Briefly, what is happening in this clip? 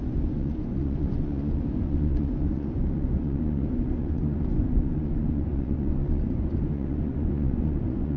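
Steady low rumble of tyre and road noise, heard from inside a car driving at highway speed into and through a long road tunnel.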